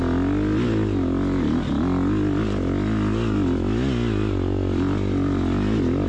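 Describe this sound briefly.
Dirt bike engine running under load on a steep hill climb, its revs rising and falling continually as the throttle is worked.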